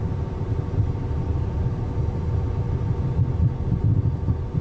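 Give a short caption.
Cessna Citation business jet taxiing, heard from the cockpit.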